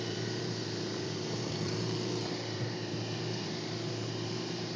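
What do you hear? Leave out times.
Aluminium rescue boat's engine running steadily at speed, under a dense rush of wind and water. A few brief knocks as the hull bounces over waves.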